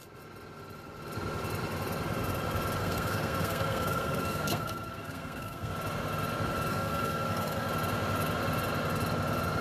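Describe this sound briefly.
Tractor engine driving a PTO-powered welding generator, running steadily with a constant whine.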